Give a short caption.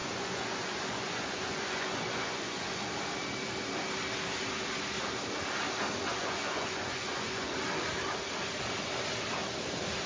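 Dog-grooming blow dryer blowing a steady rush of air over a matted coat.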